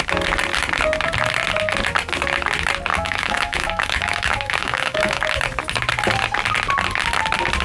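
Continuous typing on a NuPhy Gem80 80% mechanical keyboard built with an FR4 plate and silicone-socket mounting, with PBT double-shot mSA-profile keycaps: a dense, irregular stream of key clacks.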